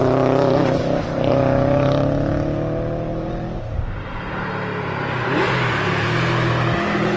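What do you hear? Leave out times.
Subaru Liberty RS Turbo's turbocharged flat-four engine driven hard past the roadside. Its pitch climbs and drops again and again through acceleration and gear changes as the car comes by on several passes.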